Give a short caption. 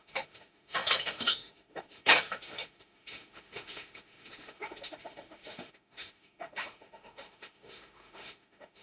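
Sharp metallic clicks and snaps from a hand rivet gun being squeezed on a motorcycle muffler's steel casing.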